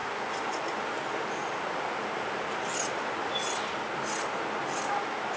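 Scissors cutting through cloth: a few snips about half a second in, then a regular run of short, crisp snips roughly every two-thirds of a second, over a constant background hiss.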